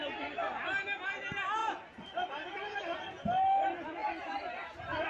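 Several people talking at once close by, overlapping voices in excited chatter, with one louder drawn-out call about three and a half seconds in.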